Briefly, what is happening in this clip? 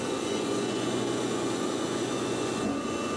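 SELCO HL7 horizontal baler running: its 15 hp three-phase electric motor and hydraulic pump give a steady hum with several steady tones.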